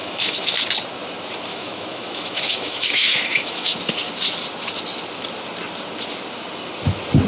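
Tarot cards handled on a table: faint rustles and clicks in a few short clusters, then a couple of soft thumps near the end.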